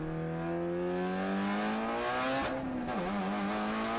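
Mitsubishi Lancer Evolution VIII's turbocharged 4G63 inline-four, loud as hell, heard from inside the cabin under hard acceleration. The engine note climbs steadily, breaks and drops in pitch about three seconds in at an upshift, then climbs again.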